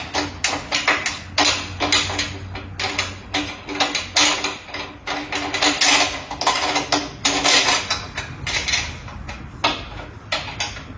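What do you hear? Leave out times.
Irregular metallic clicks and clunks as a Toyota R154 transmission is jiggled onto the guide pins of a Subaru engine.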